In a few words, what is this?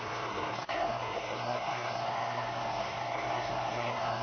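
diesel railcar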